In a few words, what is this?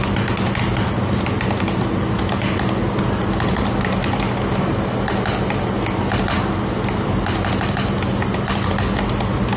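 mechanical keyboard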